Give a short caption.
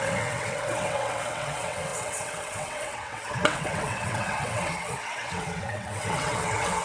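Electric jigsaw running steadily as it cuts a circular speaker-driver hole in an MDF board.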